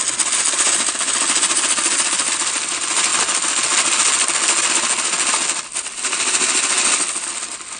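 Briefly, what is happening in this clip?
A large paper drink cup rubbed and scratched right against the microphone, giving a loud, rasping rubbing noise.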